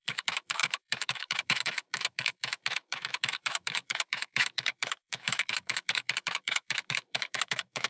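Rapid, uneven clicking like keyboard typing, several clicks a second, with dead silence between the clicks.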